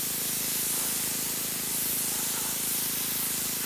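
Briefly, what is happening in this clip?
Pressure washer jet spraying steadily against a car's body, blasting snow and water off it, with a steady low hum underneath.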